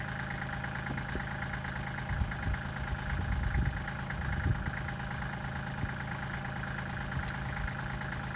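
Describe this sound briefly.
Kubota L3400 tractor's three-cylinder diesel engine running steadily at idle.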